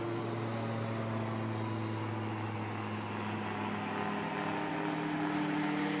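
Twin 50 mm electric ducted fans on a foamboard RC flying wing running with a steady whine, rising in pitch and brightness near the end as the throttle comes up for a hand launch.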